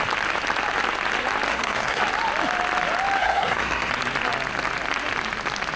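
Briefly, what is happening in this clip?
Theatre audience applauding.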